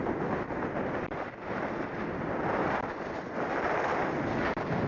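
Wind rushing over the microphone at skiing speed, mixed with the hiss of Head Kore skis carving on packed snow, swelling and easing with each turn.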